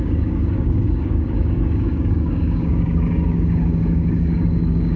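A car ferry's engines running: a steady low hum at one constant pitch over a low rumble.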